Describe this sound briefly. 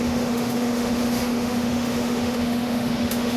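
A steady machine hum holding one constant low tone.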